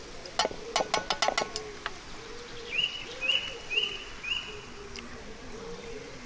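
A quick run of about six sharp taps, then a bird giving four short, high chirps about half a second apart.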